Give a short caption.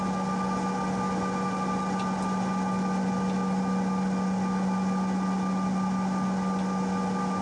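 Cabin noise inside a Bombardier CRJ900 regional jet taxiing: its rear-mounted GE CF34 turbofans running steadily at low taxi power, a constant low hum with several steady whining tones above it.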